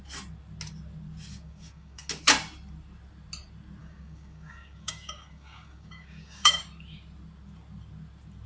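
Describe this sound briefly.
A metal spoon clinking and tapping against an aluminium steamer tray: about ten scattered sharp clinks over a steady low hum.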